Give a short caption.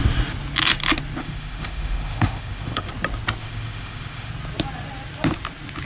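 Hands working inside a motorcycle helmet, pushing and fitting the padded liner.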